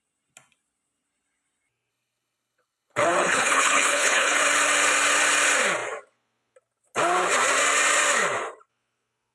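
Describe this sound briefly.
Imarflex personal blender's motor whirring loudly as it purees cucumber slices, run in two bursts.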